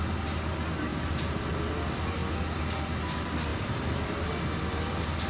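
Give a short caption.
Diesel engines of full-size concrete mixer trucks running close by as one moves off, a steady low rumble.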